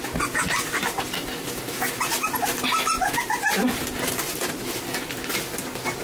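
Young puppies lapping and smacking at wet mush in a stainless steel puppy saucer, with many small wet clicks, and a run of short high squeaks from a puppy about two to three and a half seconds in.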